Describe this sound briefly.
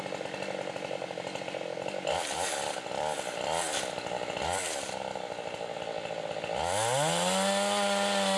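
Gasoline chainsaw cutting into the base of a large red oak during felling, running under load with its engine speed dipping and recovering as it works in the cut.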